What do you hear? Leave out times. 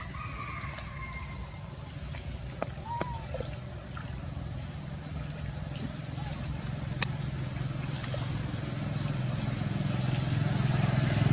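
Steady high-pitched drone of insects, with a few faint clicks.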